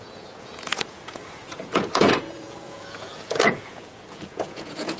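Rear tailgate of a Toyota Hiace Regius van being opened by hand: a small click about a second in, then two loud clunks about a second and a half apart as the latch lets go and the hatch swings up, with a few softer knocks near the end.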